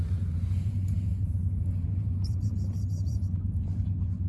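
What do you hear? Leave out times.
A domestic cat purring steadily while being stroked: a continuous low rumble that holds level throughout.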